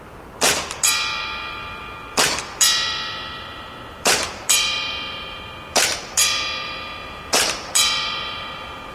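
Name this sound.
airsoft pistol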